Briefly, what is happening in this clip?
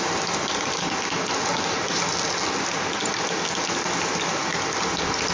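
Pav-bread pua frying in hot oil in a pan: a steady sizzle with scattered small crackles and pops.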